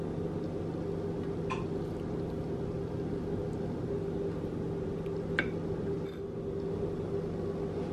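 Steady low hum with a few fixed tones, and two faint clicks about one and a half and five and a half seconds in.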